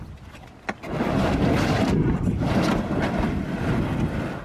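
A large plastic storage tote loaded with a folded e-bike is shoved and scraped across a pickup's ribbed truck-bed mat. There is a knock about a second in, then a few seconds of heavy rumbling scraping that stops just before the end.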